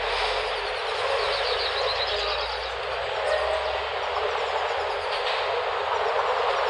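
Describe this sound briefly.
Steady outdoor background noise with a few faint bird chirps.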